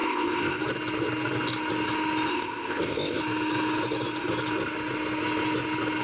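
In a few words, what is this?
hand mixer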